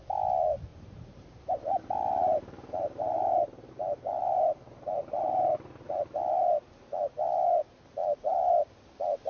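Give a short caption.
Spotted dove cooing.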